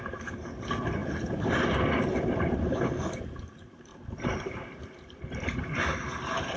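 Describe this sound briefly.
Sea kayak paddle strokes.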